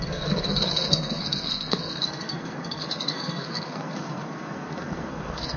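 Crickets trilling: a steady, high-pitched, fast-pulsing trill that fades about halfway through and starts again near the end.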